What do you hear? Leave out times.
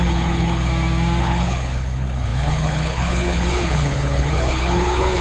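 A chainsaw engine idling steadily, its pitch wavering slowly up and down.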